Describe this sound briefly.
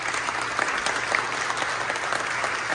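Audience applauding steadily.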